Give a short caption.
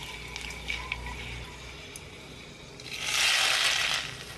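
Kitchenware clinking and tapping.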